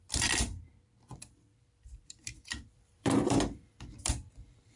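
Marantz PMD430 portable cassette recorder's mechanical transport keys and counter reset button clicking as they are pressed and released. A string of separate clicks: the loudest about half a second in and about three and a half seconds in, with lighter ticks between and near the end.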